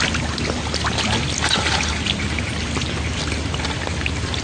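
Muddy water trickling and splashing around a woven bamboo fish basket, with a few light clicks from the basket being handled, the loudest a little under two seconds in.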